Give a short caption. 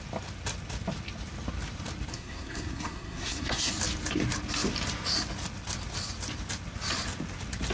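Mini Rex rabbit chewing fresh leafy greens.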